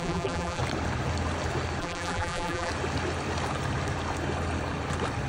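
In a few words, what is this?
outboard motor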